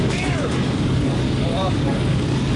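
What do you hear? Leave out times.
Steady drone of a small skydiving aircraft's engine heard from inside the cabin, with short raised voices calling out over it a few times.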